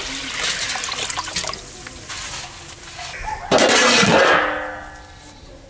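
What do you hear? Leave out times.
Water poured into a large aluminium pot of rice, splashing and gushing.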